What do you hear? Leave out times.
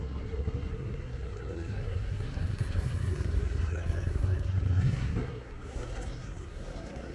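Street traffic.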